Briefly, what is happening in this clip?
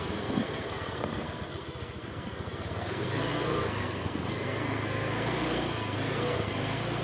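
Motorcycle engine running steadily while riding, over a rush of wind and road noise.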